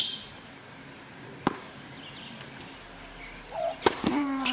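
Tennis ball knocks: two sharp single impacts, one about a third of the way in and one near the end, against a quiet outdoor court background with a few high chirps.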